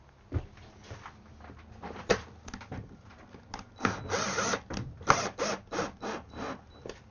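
A power drill running in short bursts, the longest lasting about a second, among clicks and knocks of tools being handled.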